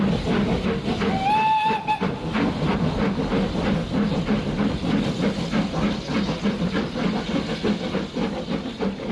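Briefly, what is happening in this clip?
Beattie 2-4-0 well tank steam locomotive 30587 pulling away up a steep gradient, its chimney exhaust beating rapidly and evenly with a steady hiss of steam.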